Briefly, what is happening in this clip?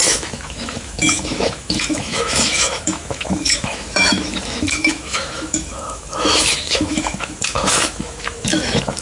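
Close-miked mouth sounds of eating saucy noodles: chewing and slurping strands, with a metal fork clinking and scraping on a plate. Irregular small clicks throughout, with a few sharper, louder clicks.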